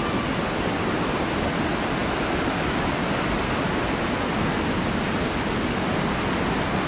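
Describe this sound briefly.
Small waterfall cascading over rocks in a woodland stream: a steady, even rush of white water.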